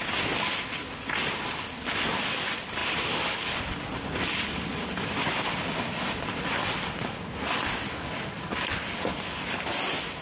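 Dry fallen leaves being swept and scraped with a long stick, a rustling swish about once a second, with a few sharp snaps in the second half.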